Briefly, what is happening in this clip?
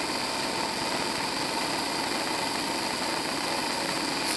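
DeWalt air compressor's universal (brushed) motor running flat out with a loud, steady whine, sparking heavily at the brushes on its filed, epoxy-patched commutator.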